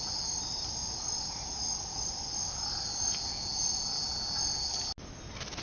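Steady, high-pitched chorus of night insects calling in the forest. A little over four and a half seconds in it cuts off abruptly and gives way to a plain steady hiss.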